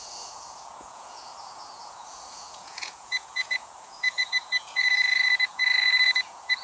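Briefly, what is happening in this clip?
Handheld metal-detecting pinpointer beeping in fast, even pulses as it is worked over a dug soil plug.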